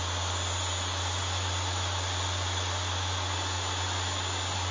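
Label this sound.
chain sharpener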